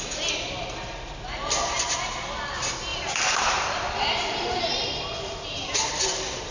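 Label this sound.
uneven bars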